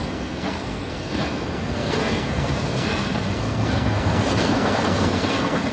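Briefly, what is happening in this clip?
Norfolk Southern double-stack intermodal freight train rolling past: a loud, continuous rumble of container cars on the rails, with repeated clacks of the wheels over rail joints.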